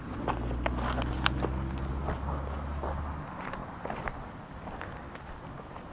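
Footsteps on dry grass and brittle stalks, with scattered crackles and snaps, over a low rumble that stops about three and a half seconds in.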